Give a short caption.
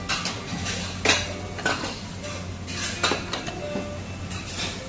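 Scattered clinks and knocks of plates, cups and utensils, about half a dozen sharp ones at uneven intervals, over a steady low hum.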